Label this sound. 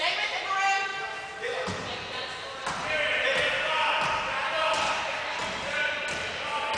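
basketball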